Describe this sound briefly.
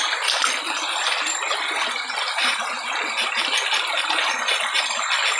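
Shallow, rocky stream flowing: a steady rush of water over stones.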